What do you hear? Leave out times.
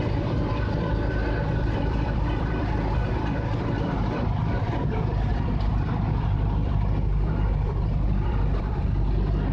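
Diesel engine of a YuMZ-6 tractor running steadily under way, heard from inside the cab.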